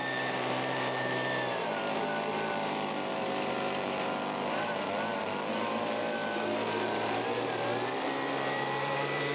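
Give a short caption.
Echo handheld leaf blower's small two-stroke engine running at high, steady speed while blowing leaves out of a rain gutter through a gutter-cleaning extension kit.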